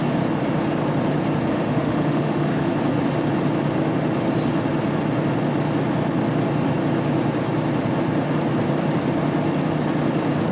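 Semi truck's engine running, heard from inside the cab as a steady low hum.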